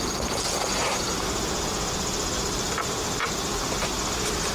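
Honeybees buzzing steadily from an open Langstroth hive crowded with bees, with a few light clicks.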